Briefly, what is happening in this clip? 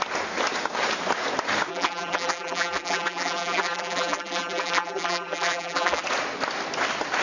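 Audience applauding with dense, even clapping.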